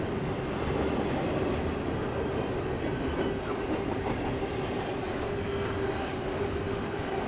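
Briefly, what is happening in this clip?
Double-stack intermodal well cars of a freight train rolling past at speed: a continuous loud rumble and clatter of steel wheels over the rails, with a steady tone held above it.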